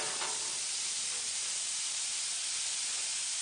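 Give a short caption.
Food sizzling steadily on a hot flat-top griddle.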